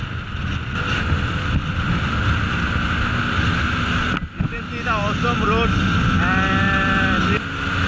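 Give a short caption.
Bajaj Pulsar RS200's single-cylinder engine running at road speed, with wind rushing on the microphone.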